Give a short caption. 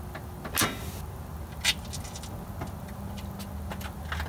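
Manual-transmission shift linkage of an 8th-generation Honda Civic, fitted with new Acuity aluminum shifter bushings, clicking and clunking as it is worked through the gears.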